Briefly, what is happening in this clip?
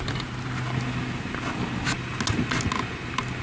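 Near quiet.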